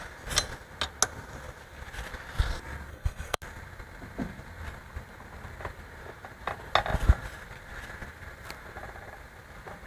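Scattered metal clicks and clunks from a pellet mill's roll assembly and die as a roll adjustment is backed off and the die is turned by hand, with a steady low hum underneath. The loudest knocks come about six and a half seconds in.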